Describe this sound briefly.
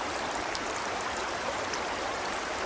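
Steady rushing noise, like running water, with faint scattered ticks.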